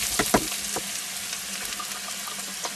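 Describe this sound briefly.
Onions frying gently in clarified butter in a nonstick wok, a steady sizzle, with many small clicks and scrapes of a spoon against the wok and the tub as a soft white dairy product is spooned in and stirred through. A faint steady hum sits underneath.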